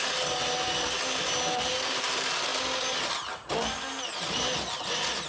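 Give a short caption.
Hand-held immersion (stick) blender running in a pot of cooked strawberries, puréeing them into a sauce.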